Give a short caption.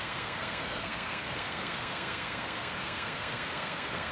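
Steady, even rushing hiss with no distinct events.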